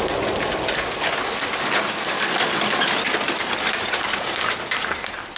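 A low rumble with dense clattering and crackling that fades away over several seconds.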